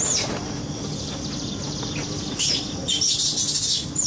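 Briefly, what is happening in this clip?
Steady outdoor insect hum.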